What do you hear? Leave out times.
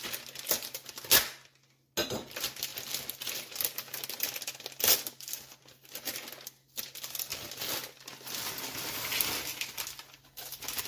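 Plastic bag of shredded hash browns crinkling and rustling as it is handled and tipped out, with the potato shreds spilling into the bowl.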